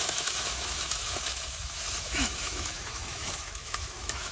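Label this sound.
dry reeds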